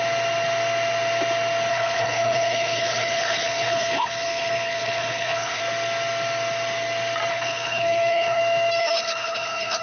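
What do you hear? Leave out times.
Router in a router table running at speed with a steady high whine, cutting a hinge mortise as a zebrawood box side is fed along the fence.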